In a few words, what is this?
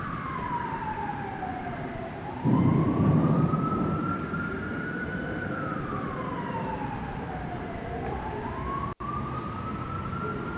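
siren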